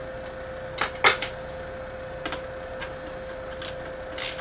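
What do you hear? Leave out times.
Screwdriver driving a screw tight into a laser mount.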